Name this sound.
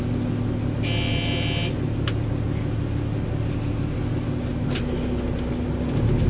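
diesel train engine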